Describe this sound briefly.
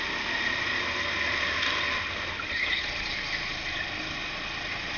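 Go-kart engine heard from the driver's seat, its revs rising and falling several times as the kart accelerates and slows through the corners.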